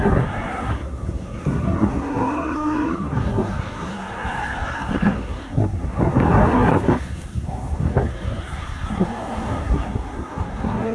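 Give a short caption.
A penned herd of Angus cattle mooing, many calls at different pitches overlapping one another.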